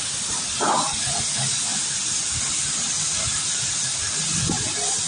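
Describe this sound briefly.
Compressed-air paint spray gun hissing steadily as it sprays paint onto a car body panel, with a few faint knocks.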